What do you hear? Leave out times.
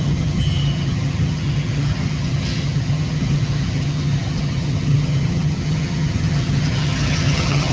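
Steady low rumble of a car's engine and tyres heard from inside the cabin while it drives through city traffic, with a few brief high-pitched tones from the traffic outside.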